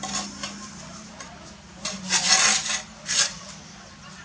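Steel mason's trowel scraping and clinking against brick and mortar while laying bricks: a few short metallic scrapes, the longest about two and a half seconds in.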